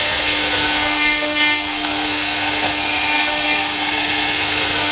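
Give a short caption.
CNC wood router's electric spindle running with a steady whine while its bit carves a relief into a wooden board.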